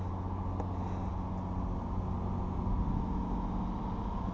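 A motor vehicle's engine running steadily at idle, a low even hum.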